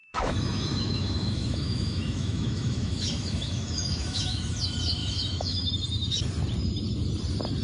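Birds chirping in short, falling calls, mostly between about three and six seconds in, over a steady low rumble.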